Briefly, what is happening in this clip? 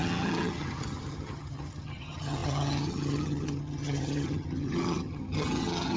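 Suzuki 4x4's engine revving hard under load as it climbs and crawls over a dirt off-road course, the revs surging up and down in repeated bursts.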